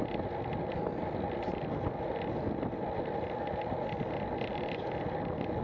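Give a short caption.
Steady wind rush over a bike-mounted action camera's microphone, mixed with road-bike tyre and road noise while riding along a tarmac lane.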